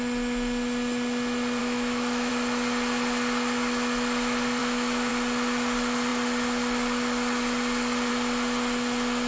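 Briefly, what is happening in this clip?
Hot air rework station blowing steadily: a low constant hum with a fainter higher tone over a soft hiss of air, while it reflows a Tristar charging chip onto an iPhone logic board.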